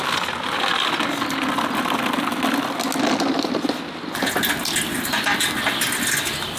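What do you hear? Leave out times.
A child's plastic kick scooter rolling on concrete, its wheels making a low steady hum.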